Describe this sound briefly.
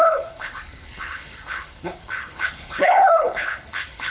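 Beagle barking in loud, drawn-out bays that rise and fall in pitch.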